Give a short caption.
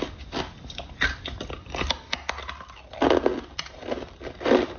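Crushed ice, frozen together into a clump, being bitten and chewed.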